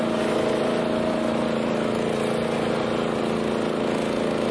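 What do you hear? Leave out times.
Honda GX390 single-cylinder engine of a BCS 740 two-wheel tractor running steadily while it drives a flail mower through grass.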